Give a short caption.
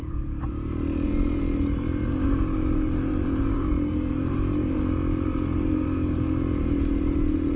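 Honda CRF250L's single-cylinder four-stroke engine running steadily under way, its pitch rising and falling with the throttle.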